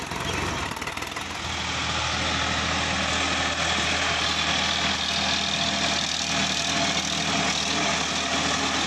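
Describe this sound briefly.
Sonalika tractor diesel engine running steadily under load.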